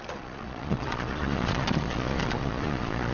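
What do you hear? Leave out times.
4x4 engine running low as the vehicle wades through a river, heard from inside the cab, with water rushing and splashing around it and a few sharp knocks.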